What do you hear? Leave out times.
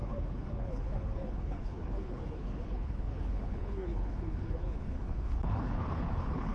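Steady city street traffic noise with passers-by talking nearby.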